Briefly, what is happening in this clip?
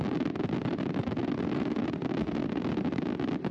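Aerial fireworks barrage: a dense, continuous rattle of shell bursts and crackling stars.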